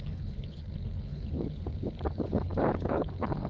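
Wind buffeting an action camera's microphone on a road bike climbing, over a steady low rumble, with stronger gusts in the second half.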